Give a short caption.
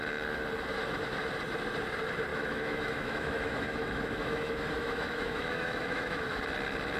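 Kawasaki ER-6n's parallel-twin engine running at riding revs, its pitch rising and falling gently with the throttle, over steady wind noise on the helmet-mounted microphone.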